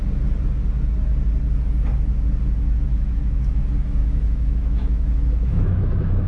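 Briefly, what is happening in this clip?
Tugboat's diesel engines running with a steady, loud low drone, heard from inside the wheelhouse.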